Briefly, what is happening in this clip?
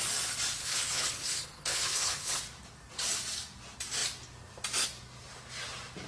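Aerosol can of light oil spraying onto a cast-iron mill table in a series of hisses.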